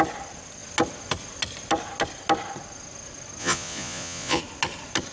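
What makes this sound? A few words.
chopping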